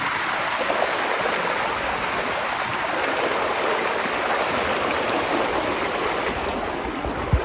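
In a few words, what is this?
waterfall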